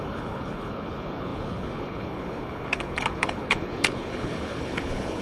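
Stones clicking underfoot on a loose rocky track, a few sharp clicks about two and a half to four seconds in, over a steady rushing background noise.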